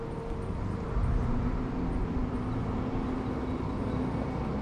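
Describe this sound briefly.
Road traffic noise with a vehicle engine running.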